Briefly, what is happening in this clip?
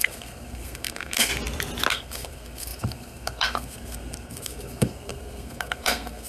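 Plastic housing of a FLIR ONE Gen 2 thermal camera being pressed and snapped back together by hand: a series of sharp, irregularly spaced clicks and snaps.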